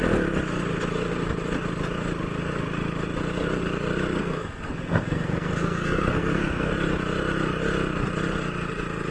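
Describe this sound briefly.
Motorcycle engine running while riding a rough gravel track, with clatter and a few sharp knocks from the bumps.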